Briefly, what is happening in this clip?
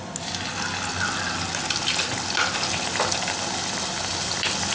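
Coated chicken pieces deep-frying in hot vegetable oil in a kadai.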